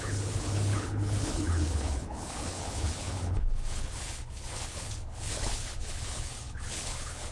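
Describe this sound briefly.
Paint roller rolling primer onto a wood-panelled camper wall.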